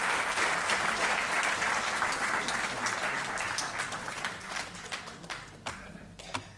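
Audience applauding, the clapping thinning out over the last two seconds into a few scattered claps before dying away.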